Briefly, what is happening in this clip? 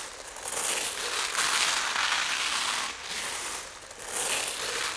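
Rice grains pouring in a thin stream from a swinging pendulum cone onto rice paper, a dense crackling patter like rain on a surface.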